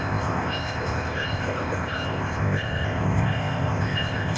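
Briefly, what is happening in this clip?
Distant CSX diesel freight locomotives running with a steady low hum.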